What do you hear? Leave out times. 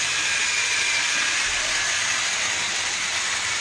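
Battery-powered toy train engines running on plastic track: a steady whirring of small motors and gears with the rattle of wheels on the track, and a faint whine that wavers a little in pitch.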